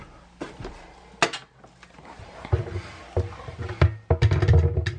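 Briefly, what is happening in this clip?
Handling noises: a few sharp clicks and knocks.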